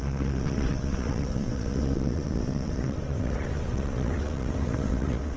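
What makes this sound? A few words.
motorcycle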